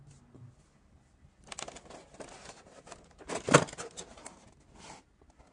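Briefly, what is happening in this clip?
Cardboard box and clear plastic blister tray of an action figure being opened and handled: irregular crinkling, rustling and scraping of plastic and card.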